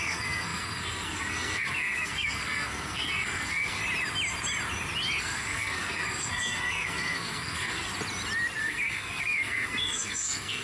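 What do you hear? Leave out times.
Many small birds chirping and twittering together: a dense, continuous chorus of short high calls over low steady background noise.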